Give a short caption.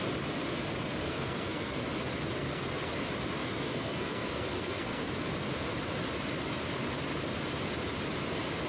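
Muddy floodwater rushing over a rocky waterfall.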